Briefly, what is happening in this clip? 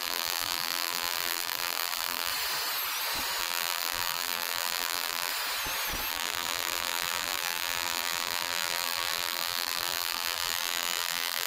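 Power drill cutting a hole through a rusty steel plate clamped in a vise: a loud, steady, high-pitched grinding whine whose tones waver and dip.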